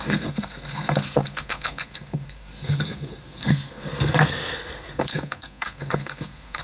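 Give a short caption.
Handling noise from a plastic head torch being turned over on a bench: scattered small clicks, taps and brief rustles of the housing and headband.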